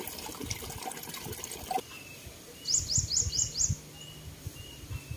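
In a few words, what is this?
birds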